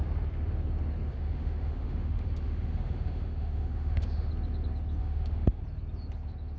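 Cummins turbo-diesel pickup, with the baffle plate removed from its turbo, heard from inside the cab while driving: a steady low engine drone with road noise. A single sharp knock comes a little over five seconds in, and the drone is a little quieter after it.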